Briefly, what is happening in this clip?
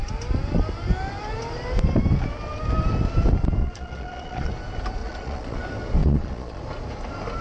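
A moving golf cart.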